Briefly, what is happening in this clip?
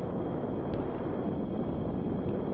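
Wind rushing over the microphone of a road bicycle coasting downhill at about 40 mph, loud and steady, with a few brief clicks.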